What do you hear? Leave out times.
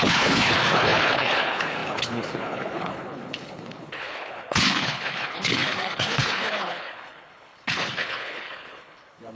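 Shotguns firing at ducks in flight.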